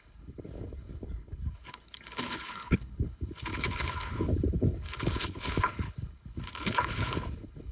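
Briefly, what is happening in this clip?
A kitchen knife cuts through crisp lettuce leaves on a wooden cutting board in slow separate strokes. Each stroke gives a short crunch, and several end in a sharp knock of the blade on the board.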